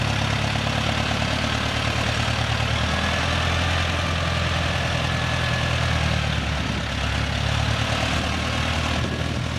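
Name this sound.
tractor engine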